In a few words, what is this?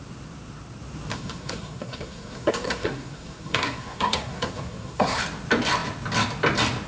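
insulator clamp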